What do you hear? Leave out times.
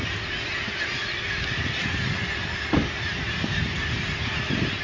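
Waterfront ambience: seabirds calling over the water, with wind buffeting the microphone in low gusts.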